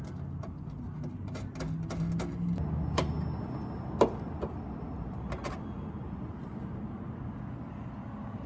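Irregular clicks and taps of a small wrench on a bolt as a side-skirt fastener is tightened by hand. They are thickest in the middle, with the sharpest click a little over three and a half seconds in. A steady low hum runs underneath.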